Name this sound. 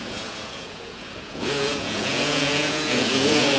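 motorcycle engine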